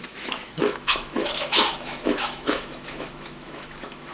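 Crunchy chewing of a cookie frozen in liquid nitrogen: a run of short, crisp crunches that die away after about three seconds.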